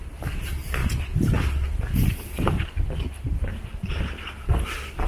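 Footsteps on a cobblestone street at walking pace, a sharp knock roughly every half second over a low steady rumble.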